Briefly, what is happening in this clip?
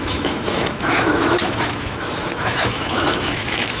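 Scattered light clicks, taps and scraping as an engine's mechanical cooling fan is turned by hand, being tried on its threaded mount.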